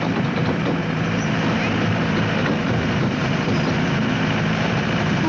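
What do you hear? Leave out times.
Miniature park train running along its track, heard from the carriage: a steady engine hum with the rumble and clatter of the wheels on the rails.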